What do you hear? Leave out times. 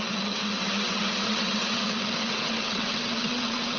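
Eurocopter AS350 helicopter turbine and main rotor running on the ground, a steady whine over rushing rotor noise.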